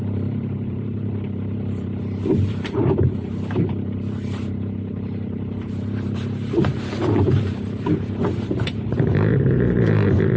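A car's engine running steadily, heard from inside the car, with a few sharp knocks. About eight and a half seconds in it grows louder and more uneven.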